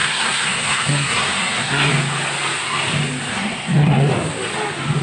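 Ginger and other ingredients frying in hot oil in a large aluminium pot, stirred with a long ladle as more is tipped in. A steady rushing hiss with a low hum that comes and goes, loudest about three and a half seconds in.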